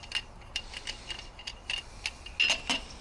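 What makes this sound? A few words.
patio chair and clamp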